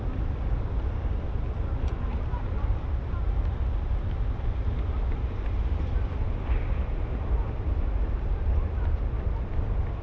Riehl, Köln, Deutschland - Rhein meadows, riverside path
Köln, path alongside river Rhein, ambience, crickets, drone of ships, a group of youngsters from the nearby youth hostel
(Sony PCM D50, Primo EM172)